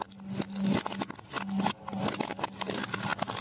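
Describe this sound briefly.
Car tyre crushing brittle plastic on concrete.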